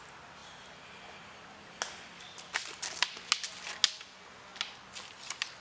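Longswords clacking together in a fast sparring exchange: a run of sharp, short cracks of blade striking blade starting about two seconds in, the loudest in the middle, with a quick cluster near the end.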